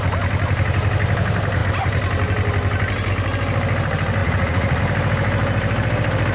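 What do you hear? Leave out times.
Yanmar YM2700 small diesel tractor engine running steadily with an even, rapid pulse as the tractor pulls a loaded rice trailer at low speed.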